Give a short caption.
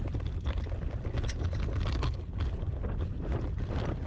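Dog-pulled dryland rig rolling over a rough dirt trail: a steady low rumble, with constant rattling and knocking as it jolts over bumps.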